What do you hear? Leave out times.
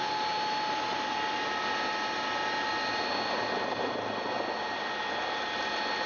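Helicopter engines and rotor heard from inside the cockpit during take-off: a steady high whine over a constant rushing drone.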